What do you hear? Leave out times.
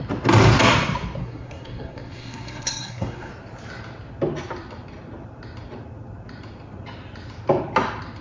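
Scattered knocks and clunks of a pinball lamp panel being handled and fitted into the machine's backbox.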